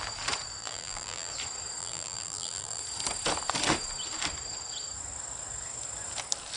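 Insects singing in steady high-pitched tones, one of which stops about two-thirds of the way through, with a few soft crackles and rustles in between.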